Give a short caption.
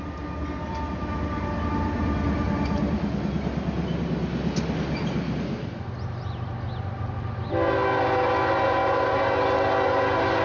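BNSF diesel locomotive's air horn sounding the grade-crossing signal, two long blasts, a short one and a long one, as it approaches and passes leading a double-stack intermodal train.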